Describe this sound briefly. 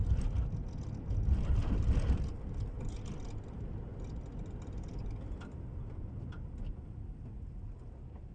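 Road and engine noise inside a moving vehicle's cabin.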